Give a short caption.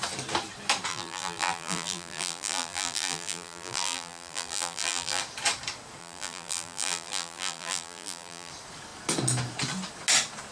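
Small screwdriver undoing the display hinge screws of a Samsung R710 laptop, making runs of quick, light, irregular clicks and ticks on metal and plastic.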